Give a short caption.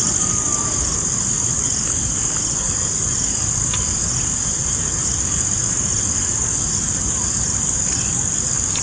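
Steady high-pitched insect chorus, typical of crickets in grass at dusk, droning without a break over a low background rumble.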